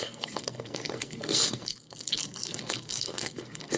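A person chewing french fries with the mouth close to the microphone: a run of soft crunches and wet mouth clicks.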